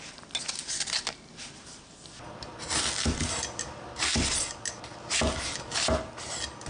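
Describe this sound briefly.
Broad-bladed kitchen knife chopping onion and squash on an end-grain wooden cutting board.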